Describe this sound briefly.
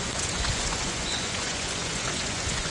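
Steady patter of light rain, with a small campfire crackling in scattered clicks and a low rumble underneath.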